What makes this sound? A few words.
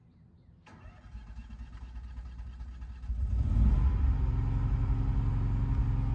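generator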